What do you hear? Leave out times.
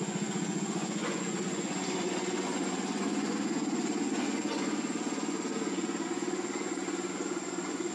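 A small engine running steadily at idle, with a faint click or two.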